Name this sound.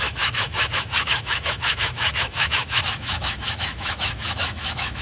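hand saw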